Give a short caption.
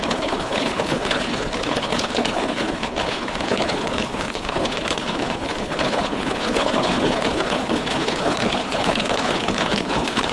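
Steady rain heard from indoors, drops pattering on window glass, with the odd louder single tap.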